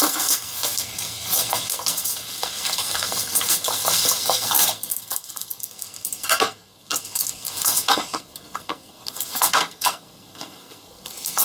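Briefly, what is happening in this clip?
Irregular clicks and knocks of hard plastic being handled: a plastic cutting board and a plastic enclosure box with a hinged lid.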